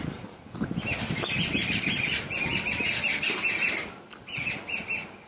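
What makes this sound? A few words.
bird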